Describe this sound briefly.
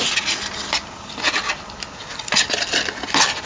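Double-sided adhesive tape handled on cardstock: tape pulled from its roll and pressed onto a paper flap, with soft paper rustling and a few sharp clicks.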